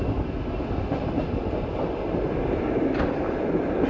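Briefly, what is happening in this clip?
Passenger train running on the rails: a steady, loud rumble of wheels and carriage with a few sharp clicks, as it crosses a steel truss bridge.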